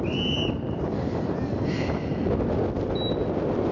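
Wind buffeting the microphone, a steady low rumble throughout. Short high-pitched tones cut through it about half a second in and again just after three seconds.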